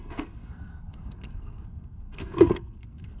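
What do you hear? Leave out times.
Scattered clicks and knocks of a just-landed sheepshead and fishing tackle being handled in a plastic kayak.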